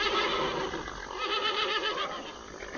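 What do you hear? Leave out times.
Horse whinnying.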